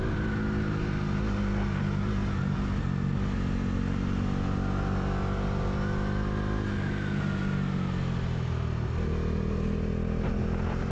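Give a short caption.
Motorcycle engine heard from the rider's seat while riding, its pitch climbing under throttle and dropping back several times as the rider eases off and shifts gears, over a steady rush of wind and road noise.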